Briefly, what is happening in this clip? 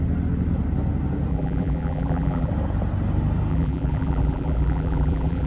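Perkins diesel engine of a 2009 McCormick C105 tractor running steadily as the tractor is driven across gravel.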